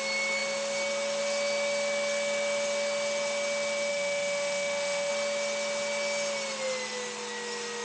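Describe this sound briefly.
Starmix shop vacuum switched on: its motor spins up quickly and runs with a steady whine.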